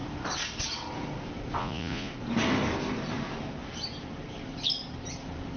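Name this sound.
pneumatic clip gun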